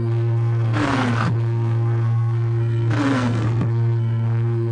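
Wall of stacked loudspeakers playing a very loud, steady bass tone. Twice, a rushing burst with a short falling sweep cuts in over it.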